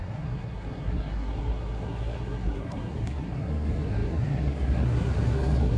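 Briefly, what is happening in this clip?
Road traffic going by: engines of cars, a bus and motorbikes passing, over a steady low rumble.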